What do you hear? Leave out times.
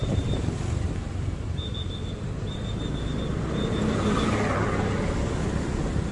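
Steady wind rush on the microphone with motorbike engine and road noise while riding on a wet street.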